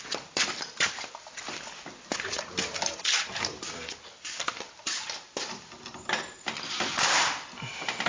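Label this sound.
power drill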